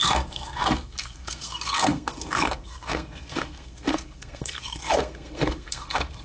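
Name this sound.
ice chewing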